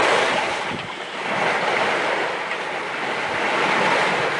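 Sea water rushing and splashing along the hull of a 37 ft sailing yacht under sail through choppy water, with wind buffeting the microphone. The rush swells and eases every couple of seconds.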